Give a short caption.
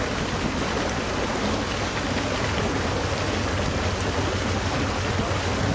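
Steady rush of water in a canal lock.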